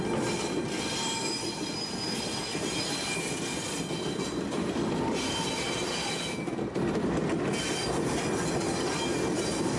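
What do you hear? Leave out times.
Double-stack intermodal well cars rolling slowly past on jointed track, steel wheels squealing against the rail in shifting high tones over a steady rumble, with clicking at the rail joints.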